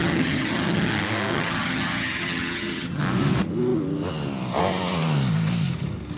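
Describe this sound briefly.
Yamaha motocross bike's engine revving hard and falling back again and again under throttle.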